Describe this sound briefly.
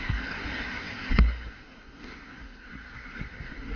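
Yamaha Grizzly ATV engine running as the quad rides over packed snow, its note rising and falling with the throttle.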